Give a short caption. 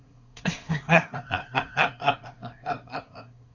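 A man laughing.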